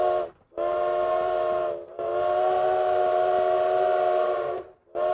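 Locomotive chime steam whistle blowing a series of blasts, each sounding several notes at once as a chord: a short blast, a longer one, a long one held for nearly three seconds, then another blast starting near the end.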